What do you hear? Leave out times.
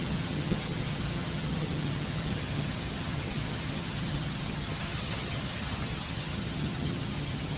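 Strong wind on the microphone: a steady rushing noise with an uneven low rumble from the gusts.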